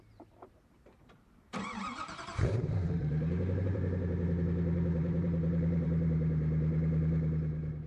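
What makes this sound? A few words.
car engine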